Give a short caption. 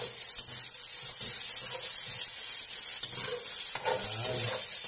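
Onions, garlic and tomato sizzling in hot oil in a nonstick pot, stirred with a metal spoon that scrapes and clicks against the pan.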